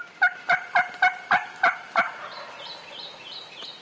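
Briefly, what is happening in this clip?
Turkey calling.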